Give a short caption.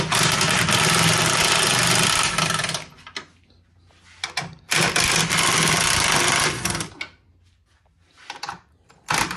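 Ryobi cordless impact tool with a socket hammering out the grille's bolts.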